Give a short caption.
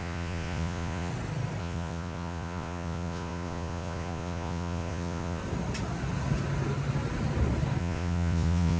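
Busy street traffic with background crowd chatter.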